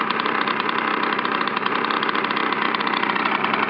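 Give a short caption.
Yamaha Aerox 50cc two-stroke scooter engine idling steadily.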